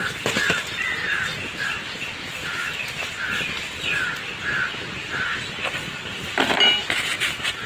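Birds calling, a short note repeated two or three times a second. There is a sharp click about half a second in and a brief clatter of knocks near the end.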